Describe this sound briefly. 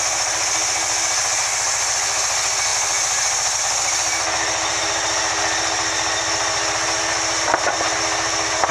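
Large sawmill band saw running steadily with a motor hum and a high hiss as its blade saws through a thick wooden slab.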